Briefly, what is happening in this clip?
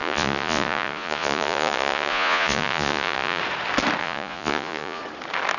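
Aerial firework shells bursting in an irregular series of sharp bangs, with stretches of dense crackling between them.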